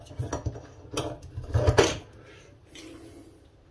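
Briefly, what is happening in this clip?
Clicks and knocks of the sink's drain strainer and cover being handled and fitted by hand.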